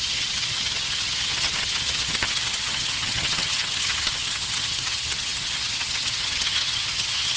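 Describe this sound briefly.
Slices of pork belly sizzling steadily in a ridged cast-iron grill pan, the fat frying in an even hiss.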